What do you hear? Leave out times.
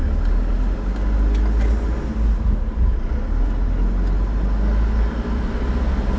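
Car being driven, heard from inside behind the windshield.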